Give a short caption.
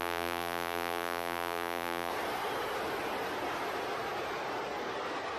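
A 110 kN hybrid rocket engine firing on a static test stand.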